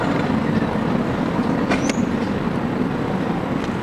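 Steady low rumble of street traffic, with a faint click about two seconds in.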